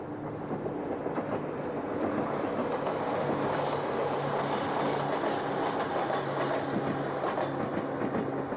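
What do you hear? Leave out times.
An Ohmi Railway electric train (set 807F) passing along the line.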